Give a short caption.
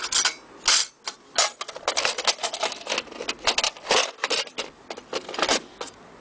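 Small metal sewing-machine attachments clinking and rattling in their tin as they are handled.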